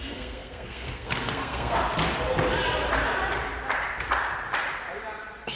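Futsal ball being kicked and bouncing on a wooden sports-hall floor, with a few sharp knocks, while players on court shout to each other between about one and five seconds in.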